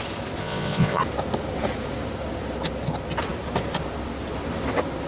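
Workshop handling sounds at a workbench: a sharp knock of a part set down just after the start and another about a second in, then a scatter of faint light clicks and ticks from a small hand tool working on a machined aluminium engine crankcase.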